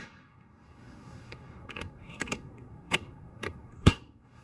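RTI Priest .25 PCP air rifle being cycled and fired: a string of sharp mechanical clicks from the action as the next slug is chambered, then one loud sharp crack about four seconds in.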